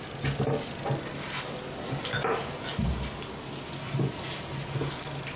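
Raw chicken drumsticks being turned by hand in a small ceramic bowl of curry spice: soft handling with a few sharp knocks against the bowl, the loudest about a second and a half and about two seconds in.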